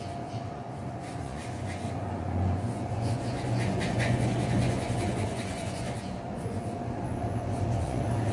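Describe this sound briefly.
Pencil scratching on drawing paper in short strokes.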